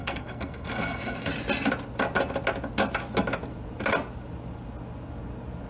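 Sheet-metal spirit burner tray of an antique Märklin toy steam traction engine being slid into its firebox: a run of light metallic scrapes and clicks, ending with a couple of sharp clicks about three and a half seconds in.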